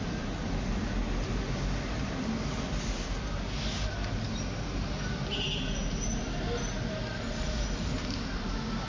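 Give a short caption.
Steady low background rumble with faint, indistinct voices.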